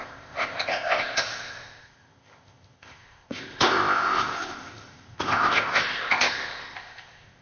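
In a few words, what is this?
motor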